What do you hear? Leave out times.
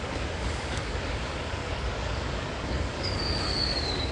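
Steady rushing outdoor noise.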